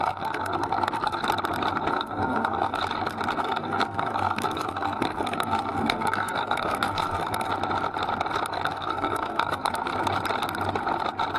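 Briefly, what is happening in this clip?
Steady rolling and rushing noise of a dog-drawn wheeled rig moving fast over a dirt forest trail, with wind on the microphone, continuous and unchanging.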